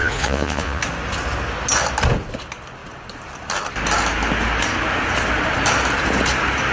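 Street background noise with scattered light clicks and knocks of aluminium walking frames set down on paving stones, and one loud thud about two seconds in.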